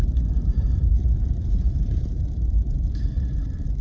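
Steady low rumble inside the cab of a Chevy Silverado 1500 pickup driving over a snow-covered road: engine and tyre noise.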